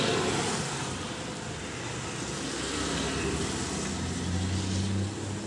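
Steady rushing noise of wind and rain. About three and a half seconds in, the low hum of a motorcycle engine comes in as the bike approaches.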